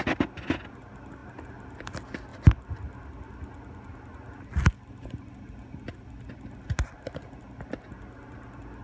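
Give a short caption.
Handling noise from a handheld phone: scattered scratches and sharp knocks.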